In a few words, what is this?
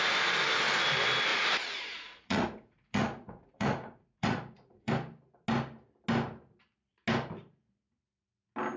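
power tool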